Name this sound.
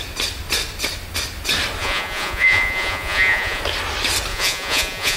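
finger taps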